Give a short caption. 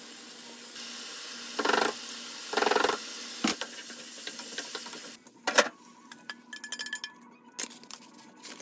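Frying pan sizzling while shell pasta, sausage and onion are stirred and scraped with a wooden spatula and chopsticks.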